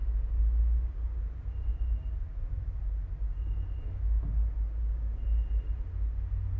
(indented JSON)
{
  "title": "Mladinska, Maribor, Slovenia - late night creaky lullaby for cricket/19",
  "date": "2012-08-28 23:41:00",
  "description": "cricket outside, exercising creaking with wooden doors inside",
  "latitude": "46.56",
  "longitude": "15.65",
  "altitude": "285",
  "timezone": "Europe/Ljubljana"
}